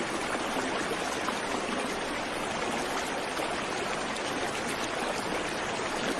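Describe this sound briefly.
River water rushing steadily, an even, unbroken sound of running water.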